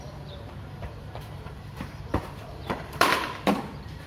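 Sharp knocks from a wooden cricket bat and ball on a hard tiled floor: two lighter ones past the halfway mark, then two louder ones close together near the end.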